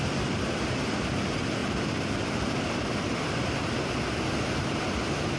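Rocky mountain stream rushing over boulders in white water: a steady, even roar of fast-flowing water.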